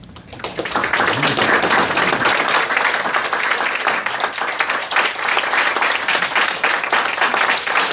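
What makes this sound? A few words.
audience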